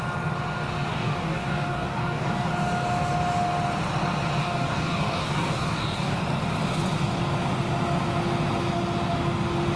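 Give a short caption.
Claas Jaguar 970 forage harvester with its MAN V8 engine running under load while chopping sorghum.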